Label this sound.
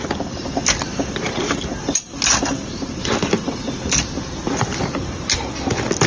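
crab shells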